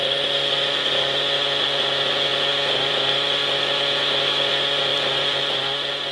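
OS 50 Hyper nitro glow engine of a Hirobo SDX 50 RC helicopter running at a steady speed with the main rotor turning, a high buzzing whine that fades out near the end.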